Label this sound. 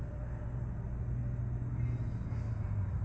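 engine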